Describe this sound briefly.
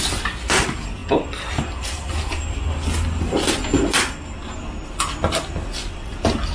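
Scissors cutting into the packing tape and plastic wrap of a cardboard parcel, with the box being handled: a string of irregular sharp snips, crinkles and knocks.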